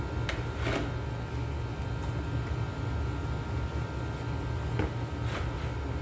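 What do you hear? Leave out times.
A steady low hum.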